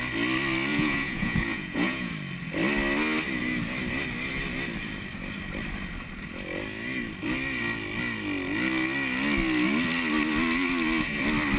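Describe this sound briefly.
Kawasaki KX250F motocross bike's single-cylinder four-stroke engine under hard riding, revving up and falling back again and again.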